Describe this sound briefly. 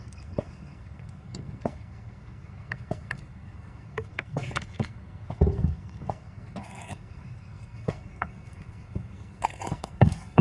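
Stone mortar and pestle at work on a chili paste: scattered taps and clicks of a spoon and ingredients against the stone.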